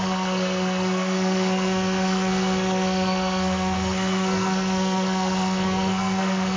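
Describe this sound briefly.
Electric benchtop planer running, its motor whine wavering slightly in pitch as a softwood board feeds through the cutters.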